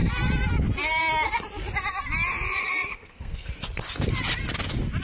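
Bottle-fed lambs bleating at feeding time: a string of wavering bleats, several of them overlapping, with a short lull just past the middle.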